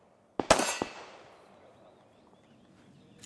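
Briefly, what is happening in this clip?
Rapid gunshots fired in short strings of two to five shots, with brief pauses between strings as the shooter moves between targets.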